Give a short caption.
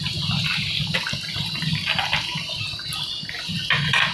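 Hara bhara kababs deep-frying in hot oil: a steady sizzle that grows slightly louder, with a few sharp clicks of a metal fork against the pan as the patties are turned.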